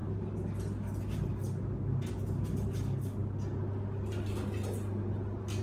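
Pet prairie dog gnawing and crunching a snack: bursts of small sharp clicks, in about five clusters, over a steady low hum.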